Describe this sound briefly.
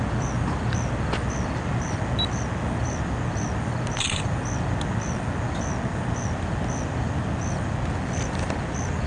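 Outdoor night ambience.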